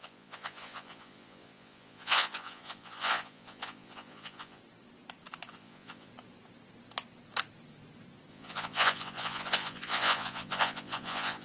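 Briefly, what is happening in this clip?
Plastic Rubik's Cube layers being turned by hand, clicking and clattering.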